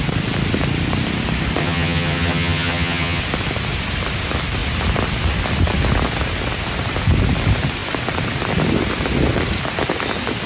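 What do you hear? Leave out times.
Heavy rain falling on wet grass, paving and standing puddles: a steady hiss of rain all around.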